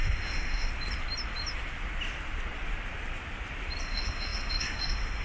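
A small songbird singing two phrases, each of five quick, high two-part notes at about four a second, over a steady outdoor hiss.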